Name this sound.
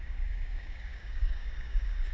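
ambient noise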